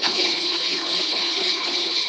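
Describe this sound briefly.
Magic Bullet personal blender running as its cup is held pressed down, blending a marinade.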